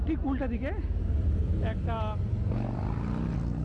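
A car driving past on the street, its engine note rising in the second half over a steady low traffic rumble. Voices speak briefly in the first half.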